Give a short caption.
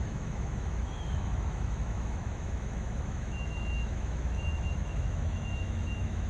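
Steady low rumble of traffic on a main road.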